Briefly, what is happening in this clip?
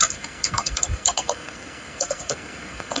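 Computer keyboard being typed on, short keystroke clicks coming in small bursts with brief pauses between them.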